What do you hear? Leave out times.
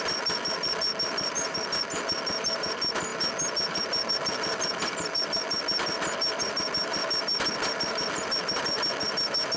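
Rail motorcar (speeder) engine running steadily as the car rolls along the track, with a fast, even beat of engine pulses.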